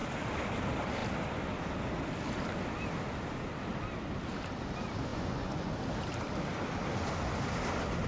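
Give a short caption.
Ocean surf.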